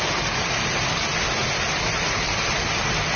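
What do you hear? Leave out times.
Heavy downpour: a steady, dense hiss of torrential rain falling on corrugated metal roofs and the courtyard.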